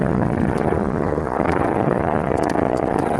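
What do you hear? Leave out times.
Military helicopter flying overhead.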